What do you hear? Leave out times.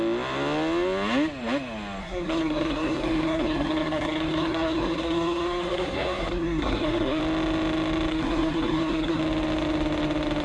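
Ported two-stroke sport quad engine running steadily at speed.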